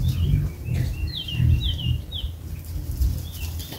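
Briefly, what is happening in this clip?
Small wild birds chirping over and over in short high calls.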